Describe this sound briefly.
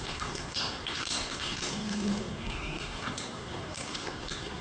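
Crisp, irregular crunching and crackling of raw Chinese green onion stalks being bitten, chewed, peeled and snapped by hand.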